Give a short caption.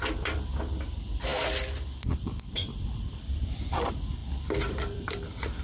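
Pine cones burning in a small stainless-steel mini wood stove, crackling with sharp, irregular pops, a handful of them loud, over a steady low rumble.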